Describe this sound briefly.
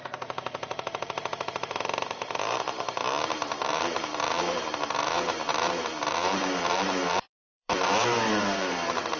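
Aprilia SR 50's two-stroke single-cylinder engine running through a Giannelli aftermarket exhaust, revved up and down again and again with quick blips of the throttle.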